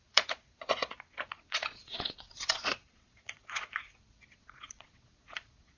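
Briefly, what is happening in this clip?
Folded paper units of a modular origami cube being handled and worked with a plastic telephone card as a paper sticker unit is fitted in: an irregular run of small crisp clicks and crackly paper rustles.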